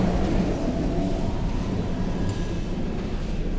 Tours, France - Organ into the cathedral
Into the Saint-Gatien cathedral, an organist is playing organ. It's Didier Seutin, playing the Veni Creator op4 from Maurice Duruflé. This recording shows the organ is good, beyond the mass use. This organ was heavily degraded, it was renovated a few years ago.